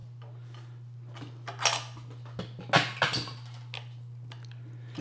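Soft knocks and clunks as the extension table of a Juki TL2010Q sewing machine is pushed and seated against the machine, the loudest about two and three seconds in, over a steady low hum.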